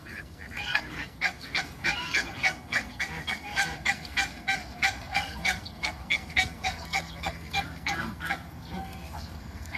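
Domestic geese honking in a rapid series of short calls, about three a second. The calls start about half a second in and ease off near the end.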